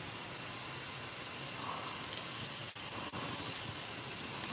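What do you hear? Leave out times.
Crickets calling.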